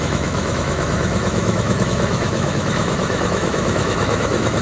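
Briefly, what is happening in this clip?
Kaman K-MAX helicopter, with intermeshing twin rotors, hovering with a load on a long line: steady rotor chop and engine noise.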